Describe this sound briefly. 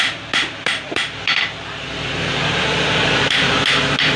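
Hand hammer forging hot steel from a motorcycle brake disc on a steel post anvil.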